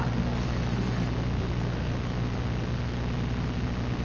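A steady low hum runs throughout, with faint distant speech just at the start.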